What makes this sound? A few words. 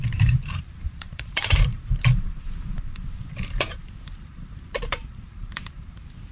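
metal cup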